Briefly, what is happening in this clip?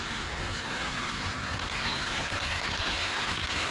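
HO-scale model of an E5 series Shinkansen running on the track.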